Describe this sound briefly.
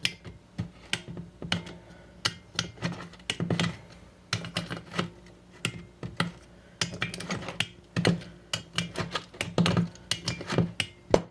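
Torque wrench ratchet clicking in repeated short runs as the cylinder head bolts of a Briggs & Stratton flathead engine are tightened down.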